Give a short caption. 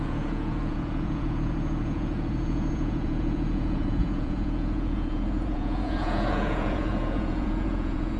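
Heavy-truck diesel engine of a Peterbilt 389 running at low speed, heard from the cab, its note rising and falling.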